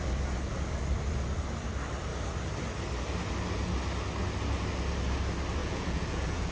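Steady low drone of a large whale-watching boat's engines under way, with a rush of wind and water over it.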